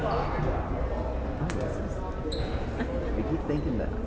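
Indistinct voices echoing in a gymnasium, with one sharp bounce of a basketball on the hardwood court a little before halfway and a brief high squeak soon after.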